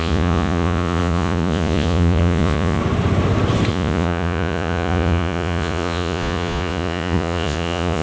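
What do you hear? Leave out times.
Street traffic noise: a steady din of passing vehicles and motorbikes.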